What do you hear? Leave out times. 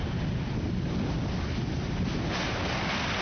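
Boeing 777 jet airliners landing: a high engine whine that drifts slowly down in pitch on approach.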